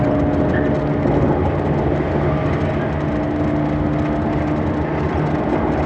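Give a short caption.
115 series electric train running, heard from inside the car: a steady rumble of wheels on rail, with a humming tone that climbs slowly in pitch as the train picks up speed.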